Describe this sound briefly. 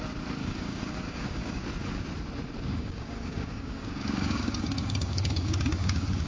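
Motorcycle engine running at low road speed, heard from on the bike.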